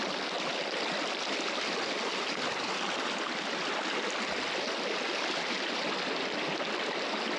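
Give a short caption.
River water rushing steadily over a shallow, stony riffle, a continuous even flow sound without a break.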